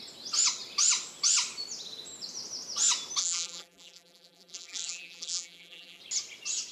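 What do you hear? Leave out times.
Great grey owl chick giving high, raspy begging calls.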